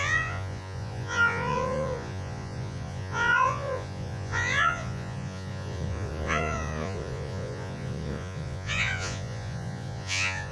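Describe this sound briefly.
Female domestic cat in heat calling.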